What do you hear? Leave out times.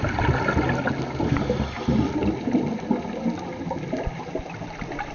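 Muffled underwater sound picked up by a submerged camera.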